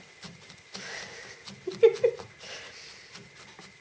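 Felting needle repeatedly stabbing through wool into the felting pad, a soft poke about two to three times a second. A brief voice sound about two seconds in.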